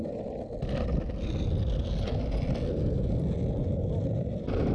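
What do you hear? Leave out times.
Skateboard wheels rolling over asphalt, with wind rushing over the microphone.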